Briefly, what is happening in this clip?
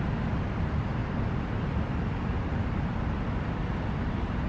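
Steady rumble of city road traffic, even and unbroken, with no bird calls standing out.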